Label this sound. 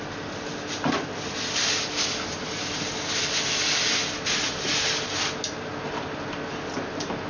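dishes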